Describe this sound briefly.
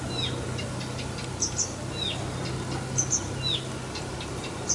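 Small songbirds calling.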